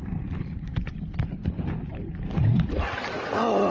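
Churning waterfall-pool water heard through a phone microphone held underwater: a muffled rumble and bubbling with the high sounds cut off. About three seconds in the microphone comes up out of the water, the open-air rush of water returns, and a man shouts and laughs.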